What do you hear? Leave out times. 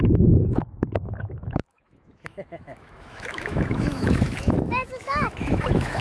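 Sea water splashing and sloshing against a GoPro in its waterproof housing at the surface, heard muffled.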